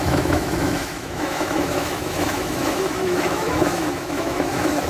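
Gas-driven mud eruption jetting high into the air: a steady, loud rushing hiss that does not let up.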